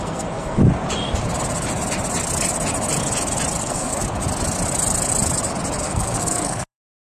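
Steady high-pitched chirring of insects, likely crickets, with one low thump about a second in. The sound cuts out to silence about seven seconds in.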